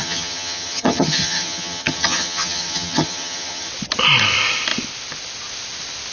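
Scattered sharp taps and clicks from hands working wet natural-fiber lashing around a bamboo pole while tying off a square knot, the loudest about half a second in. A short vocal sound with a falling pitch comes about four seconds in.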